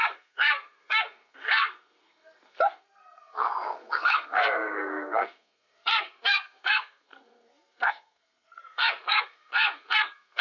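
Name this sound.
dog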